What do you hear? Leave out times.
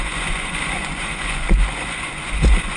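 Mountain bike riding fast down a gravel trail: tyres rolling over loose stones, with irregular thumps and clicks as the bike rattles over bumps, and wind buffeting the microphone.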